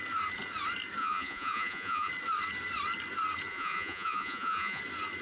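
Aobosi 6L stand mixer running at speed 3, its dough hook kneading bread dough: a steady motor whine with a regular wobbling pulse about three times a second.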